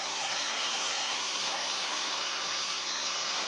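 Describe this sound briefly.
Helicopter flying overhead: a steady loud turbine and rotor roar with a strong hiss.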